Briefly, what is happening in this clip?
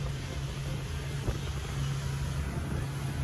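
Motorboat engine running steadily, a constant low hum with no change in pitch, over rushing wind and water noise.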